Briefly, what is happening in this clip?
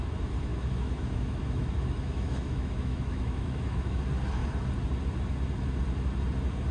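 Steady low rumble of a car driving along an asphalt road, heard from inside the cabin: engine and road noise at an even speed.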